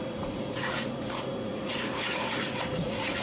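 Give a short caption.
Wire whisk stirring flour and water in a stainless steel mixing bowl, clicking and scraping against the metal as it works the mix into a thick batter.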